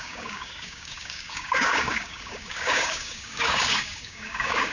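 Pond water splashing and dripping as a triangular bamboo-framed push net is lifted and hauled through shallow water: quiet at first, then several short splashes from about one and a half seconds in.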